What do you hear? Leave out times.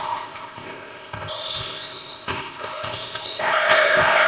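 Basketball game sounds in a sports hall: a ball bouncing on the court floor a few times and sneakers squeaking.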